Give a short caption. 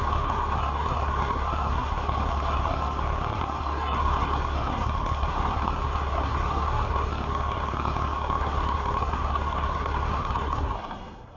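First-generation Dodge Cummins 5.9 12-valve inline-six diesel firing up at once and idling steadily on its first startup with a freshly installed, pre-lubed Holset turbo, run without its filter.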